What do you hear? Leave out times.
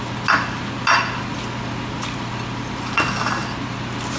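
Ceramic salad bowl clinking as arugula is tossed in it by hand.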